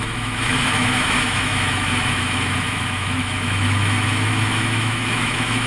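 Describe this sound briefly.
Honda CBF600 SA motorcycle's inline-four engine running on the move, with a steady rush of wind and road noise that swells and eases.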